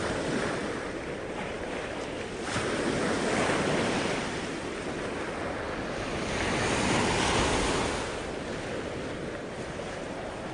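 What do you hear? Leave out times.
Ocean surf: waves breaking and washing in.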